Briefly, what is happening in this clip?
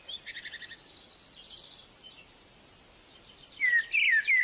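Japanese white-eye singing.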